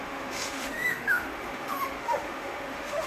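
A puppy whimpering: several short, thin, high whines, some falling in pitch.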